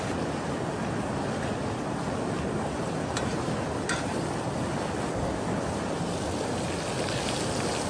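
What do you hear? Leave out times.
A fast river rushing steadily, with steak sizzling in a cast-iron skillet over a wood fire.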